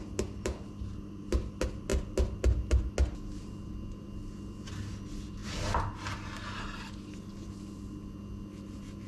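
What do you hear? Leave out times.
Chef's knife slicing an eggplant on a wooden cutting board.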